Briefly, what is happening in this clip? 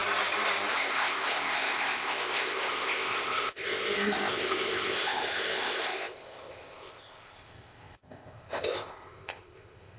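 Personal bullet-style blender grinding tomatoes to a fine paste.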